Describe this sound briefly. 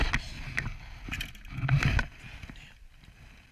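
Close handling noise: a jacket sleeve rubbing and knocking against the camera while a freshly caught yellow perch is held up in the hand.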